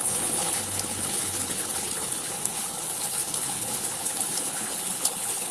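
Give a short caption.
Steady heavy rain: a dense, even hiss with scattered sharp drips.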